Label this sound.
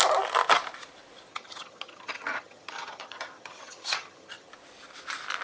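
plastic film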